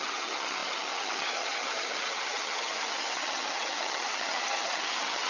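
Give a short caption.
Shallow rocky mountain stream rushing and splashing over boulders and small drops, a steady broad rush of water.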